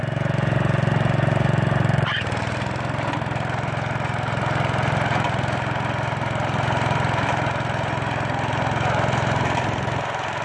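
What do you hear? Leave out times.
Ryan Heavy Duty sod cutter's Kohler engine running steadily under load, driving the oscillating blade as the machine cuts a strip of turf.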